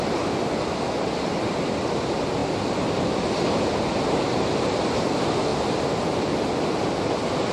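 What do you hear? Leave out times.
Ocean surf breaking against the rocks at the foot of a sea cliff, heard from above as a steady wash with gentle swells, mixed with some wind.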